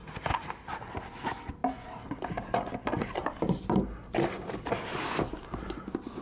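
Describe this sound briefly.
Hands opening a Leaf Metal Draft baseball card box and handling the plastic card holder inside.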